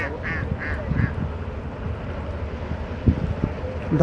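A duck quacking about five times in quick succession in the first second and a half, followed by quiet background and a dull thump near the end.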